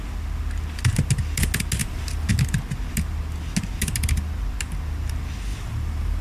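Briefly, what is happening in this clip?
Typing on a laptop keyboard.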